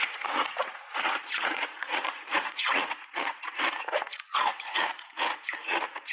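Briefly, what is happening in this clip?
Close-miked chewing of crunchy shaved ice coated in matcha milk powder.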